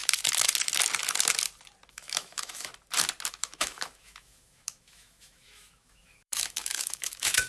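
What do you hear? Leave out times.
Plastic snack bags crinkling loudly as a hand squeezes and crushes them, breaking up the crispy snacks inside.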